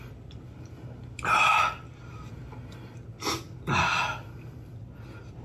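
A man's sharp, gasping breaths through the mouth from the burn of a Carolina Reaper hot sauce: one loud gasp about one and a half seconds in, then two shorter ones close together a couple of seconds later.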